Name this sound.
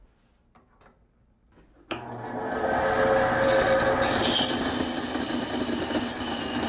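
bandsaw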